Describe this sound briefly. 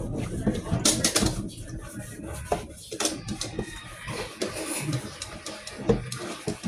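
Dishes being washed by hand at a kitchen sink: scattered clinks and knocks of glassware and crockery.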